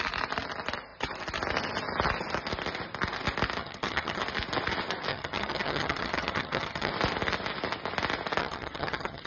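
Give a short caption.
Firecrackers going off in a fast, unbroken crackle, with louder bangs now and then.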